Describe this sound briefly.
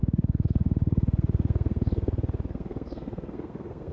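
Draft from a 1988 TAT CFA2PC ceiling fan's spinning blades buffeting the microphone in rapid, even pulses.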